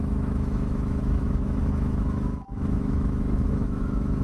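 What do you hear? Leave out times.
Yamaha XSR700's parallel-twin engine running at a steady cruise.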